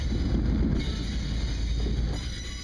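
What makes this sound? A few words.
freight train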